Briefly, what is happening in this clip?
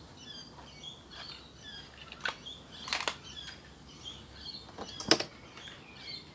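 Small birds chirping over a low hum of background noise.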